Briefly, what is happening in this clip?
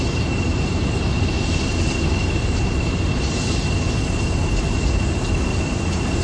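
Ex-GWR 5700-class pannier tank locomotive 7714 running past with its coaches, louder as it nears.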